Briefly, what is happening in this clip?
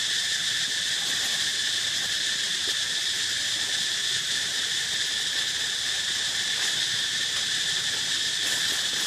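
Insects chirring in a steady, high-pitched chorus that never breaks, with a few faint ticks here and there.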